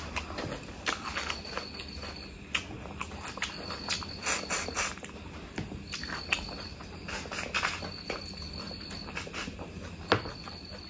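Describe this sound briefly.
Close-miked eating of mutton curry: irregular wet chewing and lip-smacking clicks.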